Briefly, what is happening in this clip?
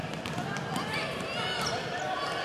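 Game sound in a basketball gym: indistinct voices of players and spectators throughout.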